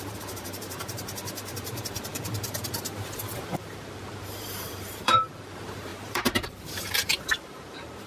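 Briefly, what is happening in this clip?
Batter being made in a glass bowl over a low steady hum.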